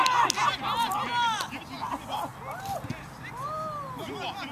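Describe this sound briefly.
Men shouting and calling out across a soccer field during a match.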